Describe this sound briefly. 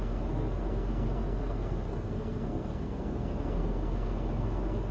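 Steady low rumble inside a truck's cab while it creeps forward in traffic: the diesel engine and tyres on the wet road.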